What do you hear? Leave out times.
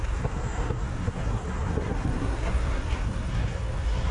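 Yamaha FJR1300 motorcycle riding at road speed: steady wind rush on the microphone over the inline-four engine's drone.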